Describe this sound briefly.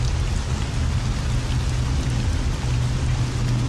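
Steady heavy rain falling.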